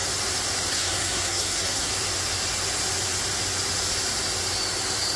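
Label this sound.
jet engine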